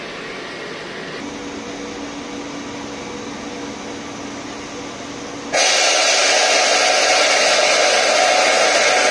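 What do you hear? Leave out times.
A steady background hum with a faint low tone.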